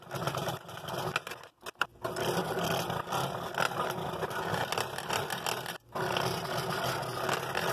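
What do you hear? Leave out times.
Scroll saw running, its reciprocating blade cutting a compound cut through a wooden block, steady with a few short pauses.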